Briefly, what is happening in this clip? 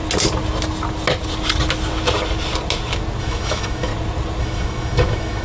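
Hands sliding and tapping sheets of paper into place on a Cinch wire-binding punch, with a few separate sharp clicks and taps.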